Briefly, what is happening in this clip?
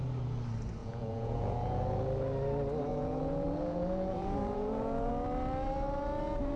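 Motorcycle engines under way.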